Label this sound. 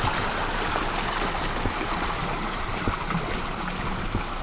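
stream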